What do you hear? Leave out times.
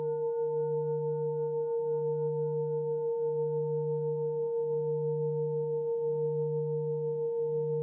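Metal Tibetan singing bowls ringing on after a mallet strike.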